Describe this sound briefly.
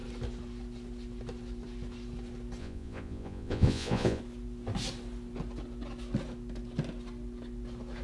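Light handling sounds of a plastic welding helmet being wiped with a cloth and turned over.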